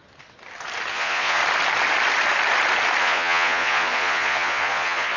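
A large theatre audience applauding. The clapping builds up about a second in, holds steady, and eases slightly toward the end.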